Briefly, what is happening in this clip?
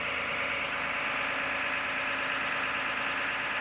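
John Deere 2840 tractor's six-cylinder diesel engine running steadily while the tractor drives and works its front loader.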